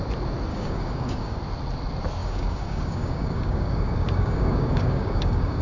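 Steady low rumble of background noise with a few faint clicks scattered through it.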